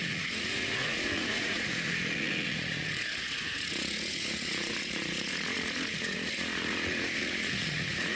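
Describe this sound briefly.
Dirt bike engine revving up and falling back again and again as the rider accelerates, shifts and brakes around the motocross track, heard close up from a bike-mounted camera over a steady hiss.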